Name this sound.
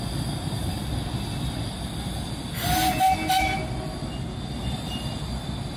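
steam whistle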